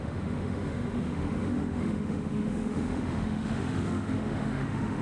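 Steady low rumble of road traffic, with no distinct single vehicle passing.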